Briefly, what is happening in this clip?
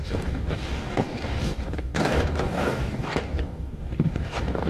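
Scattered knocks, thuds and footsteps of someone rummaging around a room.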